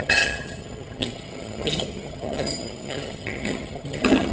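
Footsteps crunching over rubble and debris on a concrete floor: irregular gritty crunches with a few sharp clinks, and a louder knock near the end.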